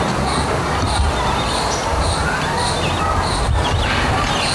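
Small birds chirping, short high calls repeated every second or less over a steady background, with a few dull low thumps about a second and a half, three and a half and four and a half seconds in.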